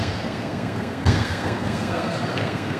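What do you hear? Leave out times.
Basketball bouncing on a wooden gym floor, many separate thuds at an uneven pace, with a few short high squeaks of sneakers and players' calls, echoing in a large hall.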